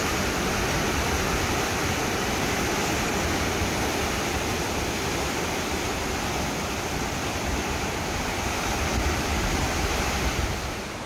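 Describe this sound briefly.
Ocean surf surging and breaking over rocks in a narrow cove below, a steady rushing wash of water, with wind buffeting the microphone.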